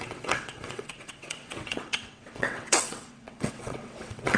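Rummaging through makeup products: small cases and tubes clicking, knocking and rustling as they are moved about, with a sharper knock about three seconds in.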